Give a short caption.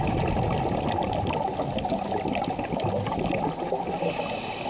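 Scuba diver breathing through a regulator underwater.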